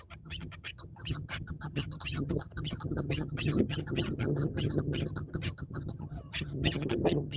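Chukar partridges calling: a fast run of short clucking "chuk" notes, several a second, that grows louder about a second in and keeps going.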